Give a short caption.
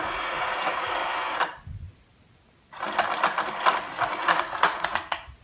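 Two stretches of mechanical whirring and rattling like a small motor.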